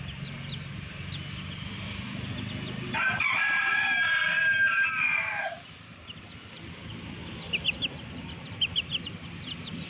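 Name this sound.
rooster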